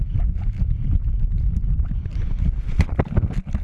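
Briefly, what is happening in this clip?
Heavy wind buffeting a handheld camera's microphone as it rides along on a towed tube at speed.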